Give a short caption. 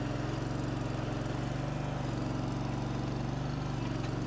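A large engine running steadily.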